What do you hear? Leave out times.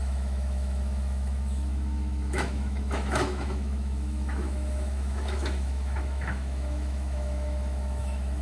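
Hitachi hydraulic excavator's diesel engine running steadily while it digs a ditch.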